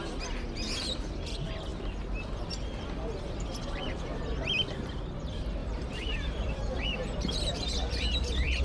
Largo Amor de Perdição, Porto, Portugal - Bird market on Sundays
22 March 2015, 12:15